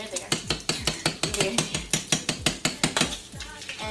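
A spoon stirring grits in a saucepan, clinking against the pot about five times a second. The clinking stops near the end.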